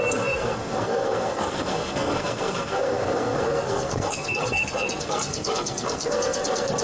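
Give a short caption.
Dog panting and whining softly.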